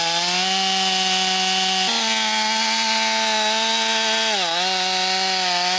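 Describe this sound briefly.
Stihl MS 500i fuel-injected two-stroke chainsaw at full throttle, cutting through a big jarrah log; the engine pitch sags briefly under load several times.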